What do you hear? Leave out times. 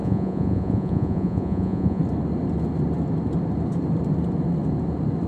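Cabin noise of an Airbus A320-family jet airliner in flight, heard at a window seat: a steady, deep drone of engines and rushing air. A faint steady high whine sits above it.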